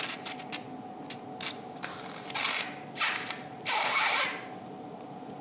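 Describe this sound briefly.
Surgical handling noises: irregular short rustles and scrapes as steel forceps and gauze sponges are worked in the open nasal cavity.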